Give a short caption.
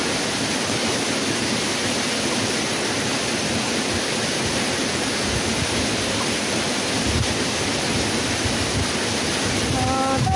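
A steady, even rushing hiss that does not change.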